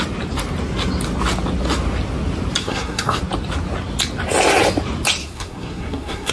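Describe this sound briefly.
Close-miked eating.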